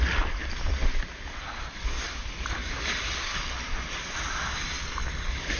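Water rushing and splashing around a mini longboard surfboard as it rides a small breaking wave, with wind rumbling on the microphone.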